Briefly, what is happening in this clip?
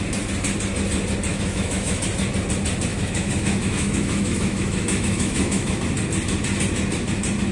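Motorised sieving machine for granulated palm sugar running steadily: a constant motor hum with a fast, continuous rattle from the shaking sieve.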